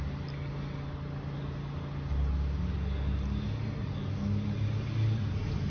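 A loud, low, steady rumble with a constant hum, growing louder about two seconds in.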